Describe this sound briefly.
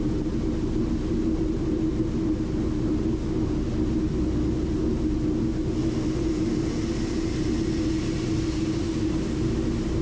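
Shelled corn pouring from a hopper-bottom grain trailer's gate through the dump-pit grate, over a steady hum of running grain-handling machinery.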